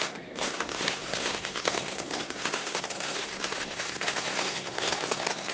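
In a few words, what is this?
plastic bag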